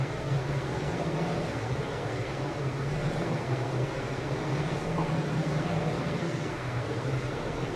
This tide/irrigation control gate has 5 large steel plate gates...they swing freely at the bottom end like free-reeds in a Sho or harmonica...one gate had an interesting modulating low tone happening, so I recorded the sound in the gap between the steel plate gate and the concrete housing structure of all 5 gates...
전라남도, 대한민국, 25 January 2020, 15:00